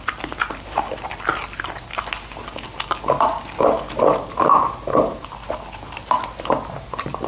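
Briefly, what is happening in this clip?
A dog chewing and crunching on cooked pork bones: irregular runs of sharp bites and crunches.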